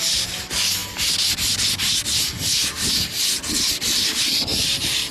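Sandpaper rubbed by hand back and forth along the grain of a wooden tabletop: a steady run of short scratchy strokes, about three a second.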